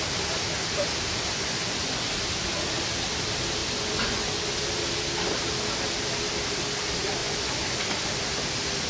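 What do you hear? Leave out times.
A steady, even rushing noise at a constant level, with faint voices in the background.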